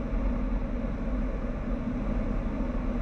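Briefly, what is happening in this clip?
Cessna 152's four-cylinder engine and propeller drone steadily, heard from inside the cockpit, during the approach and landing.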